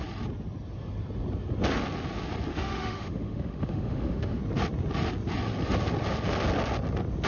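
Wind buffeting the microphone in gusts as the vehicle moves, over a steady low rumble of engine and road.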